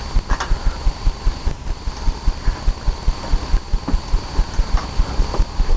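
Rapid, uneven low thumps, several a second, of a small camera being handled with its lens covered, over a faint steady high whine.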